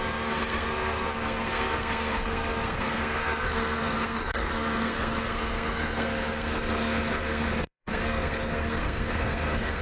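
Yamaha outboard motor driving a speedboat at speed: a steady engine drone under the rush of water spray and wind. The sound cuts out for a moment about seven and a half seconds in.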